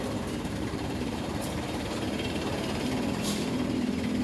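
A motor vehicle engine running steadily with a low hum; a tone in it grows stronger about three seconds in.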